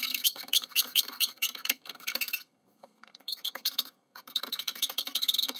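A steel hand file rasping across end grain in quick back-and-forth strokes, about five a second, with a pause of about a second in the middle. It is cleaning up the bandsaw starter cuts for the crenellations at the top of a turned wooden chess rook.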